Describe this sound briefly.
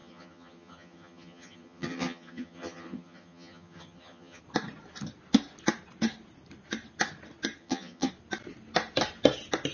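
Metal forks clicking and scraping against ceramic plates in irregular taps, with chewing.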